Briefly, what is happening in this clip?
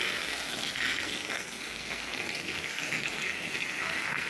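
Garden hose running, its stream of water splashing steadily onto soil, with a few small knocks.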